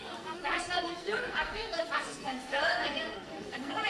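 Speech: a woman talking without pause, with chatter from the audience.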